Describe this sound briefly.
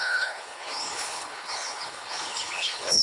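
Several birds chirping and calling over one another.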